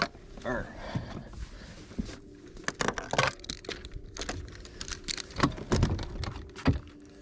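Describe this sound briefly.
Irregular knocks, thumps and rattles of fishing gear being handled on a bass boat's front deck.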